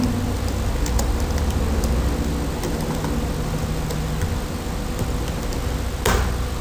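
Computer keyboard typing: a few faint key clicks, then one sharper click about five and a half seconds in, over a steady low hum.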